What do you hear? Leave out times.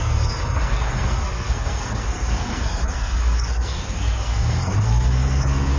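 Riverbank ambience: leaves rustling in the trees, with faint bird chirps.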